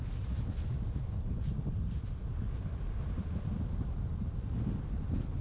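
Wind buffeting the microphone of a camera on a moving car: a loud, steady low rumble mixed with road noise, with a few faint ticks.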